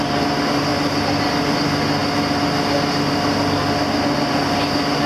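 Steady engine drone heard from inside a passenger vehicle's cabin, a constant hum that does not change in pitch or level.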